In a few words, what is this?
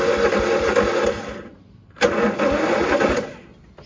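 riding mower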